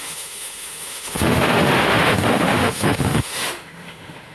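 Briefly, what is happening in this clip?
Chicken kosha sizzling in a kadai on a gas flame while a metal spatula stirs and scrapes it, with scattered clicks of the spatula on the pan.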